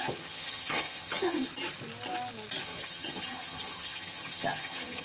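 A metal spatula stirring and scraping lemongrass and garlic frying in a stainless steel wok over a strong fire, with a steady sizzle and about half a dozen sharp clicks in the first three and a half seconds.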